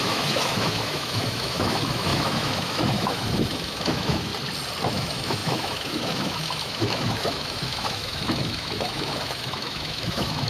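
Water slapping and sloshing against a boat's hull in irregular surges over the boat's engine running, while a sailfish is fought from the deck.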